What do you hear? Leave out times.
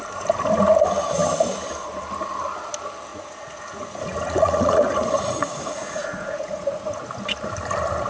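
Muffled underwater sound: a steady two-tone hum with water swishing and bubbling that swells up several times, and a few faint clicks.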